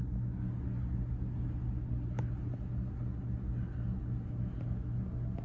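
Leslie Locke Play It Again Sam ceiling fan running: a steady low motor hum, with two faint ticks partway through.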